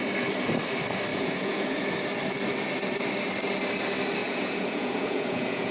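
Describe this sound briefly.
Heavy water splashing down onto a plastic rain gauge and a wooden deck railing.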